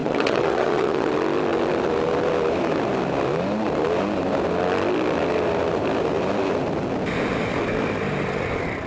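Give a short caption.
Motocross bike engine revving hard and rising and falling in pitch as the rider works the throttle, heard from a helmet-mounted camera at race pace.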